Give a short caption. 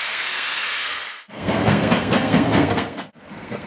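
Steam locomotive approaching.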